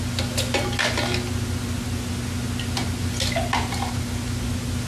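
A metal ladle clinking lightly against the mixing bowl and a plastic pitcher as soap batter is scooped and poured. There are a handful of light clicks about a second in and again a few seconds later, over a steady low hum.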